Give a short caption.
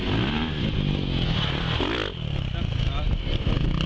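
Enduro motorcycle engines revving up and down as the bikes ride the course, with people talking nearby.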